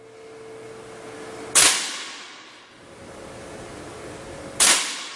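Two shots from a Weihrauch HW100 T FAC .22 pre-charged pneumatic air rifle fitted with a Precision AR22 suppressor, about three seconds apart. Each is a sharp crack that dies away within a fraction of a second, over a faint steady hum.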